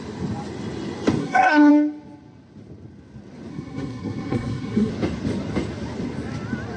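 An ICF three-phase EMU local train sounds one short, loud horn blast about one and a half seconds in. Its wheels then click over the rail joints as the coaches roll slowly past, held to a 20 km/h speed restriction for track maintenance.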